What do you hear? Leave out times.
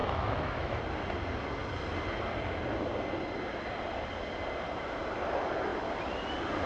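Twin Pratt & Whitney F100 turbofans of a USAF F-15E Strike Eagle running in afterburner on takeoff and climb-out: a loud, steady jet noise.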